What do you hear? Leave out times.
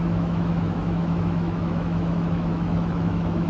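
A steady low machine hum, one constant tone under an even hiss, with no change in level.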